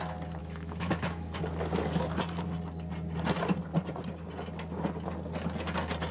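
Komatsu PC45 mini excavator's diesel engine running steadily under load, with frequent irregular clanks and scrapes as its steel bucket digs and pushes through broken rock and dirt.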